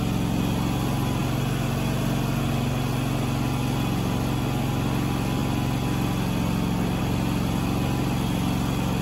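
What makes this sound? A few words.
band sawmill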